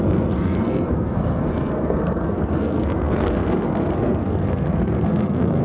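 A Royal Netherlands Air Force F-16's Pratt & Whitney F100 turbofan heard from the ground: loud, steady jet noise with a ragged crackle, easing off slightly near the end.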